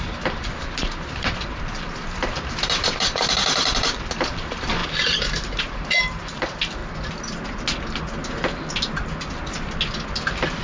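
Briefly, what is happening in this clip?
Campfire crackling, with knocks and clinks of metal cooking gear being handled over it.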